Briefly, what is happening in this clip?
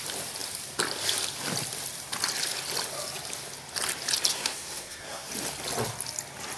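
Wet laundry being swirled and turned by hand in a plastic washtub of soapy water: irregular sloshing and splashing, the clothes being agitated to work up a lather.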